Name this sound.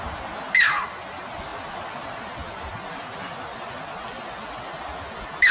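heron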